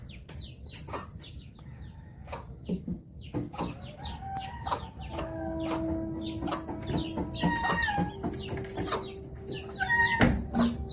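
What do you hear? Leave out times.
Domestic fowl calling: a long run of short, quick chirps, with a few longer held calls in between.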